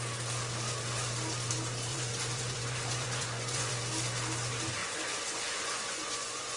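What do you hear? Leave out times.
Electric fan running with a steady rain-like rushing hiss.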